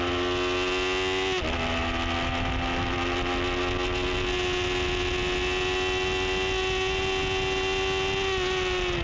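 Engine of a 250 cc production race motorcycle running hard at high revs, heard onboard with wind rushing past the microphone. The pitch drops at a gear change about one and a half seconds in, then climbs steadily, and dips briefly before recovering near the end.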